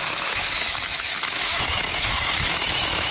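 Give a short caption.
Battery-powered 4-inch handheld mini chainsaw running and cutting through a live sapling stem: a steady buzz of the motor and chain chewing wood.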